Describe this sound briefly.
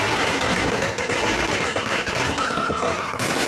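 A long chain of firecrackers going off at ground level, a rapid, unbroken crackle of bangs.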